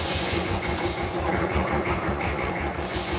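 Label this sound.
machine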